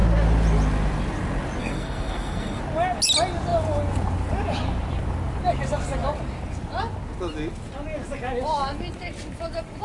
The Birds Fair in Porto.
The last vendors are packing bird cages into a truck.
Zoom H4n
Porto, Portugal, 14 December